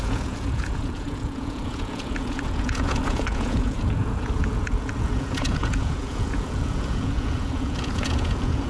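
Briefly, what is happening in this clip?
Mountain bike riding fast down a dirt trail: wind rumbling on the helmet or bike-mounted camera microphone over the hum of the knobby tyres, with frequent clicks and rattles from the bike over bumps.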